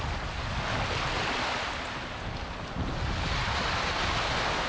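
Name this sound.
ocean waves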